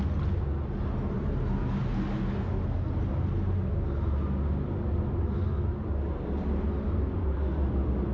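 Water jetting into a ship's ballast tank through a leak, a strong steady rush, over the steady low drone of the ship's machinery.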